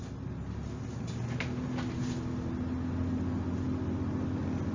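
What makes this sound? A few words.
bus engine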